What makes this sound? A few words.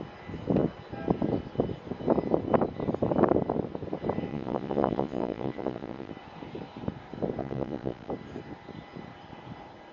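jet aircraft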